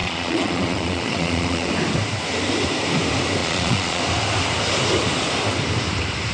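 Ocean surf breaking and washing over a rocky shoreline, a steady rush of whitewater, with wind buffeting the microphone.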